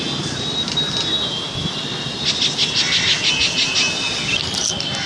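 Outdoor insect sound: a steady high whine, with a rapid run of chirps, about seven a second, a little past halfway.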